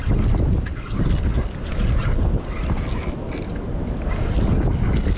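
Wind buffeting the microphone, with short bursts of mechanical rattling and clicking from a fishing reel being cranked as a redfish is brought in.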